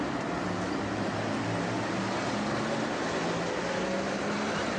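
Concrete mixer truck's diesel engine running steadily while concrete is delivered for the pour.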